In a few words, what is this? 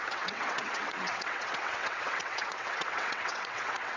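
applause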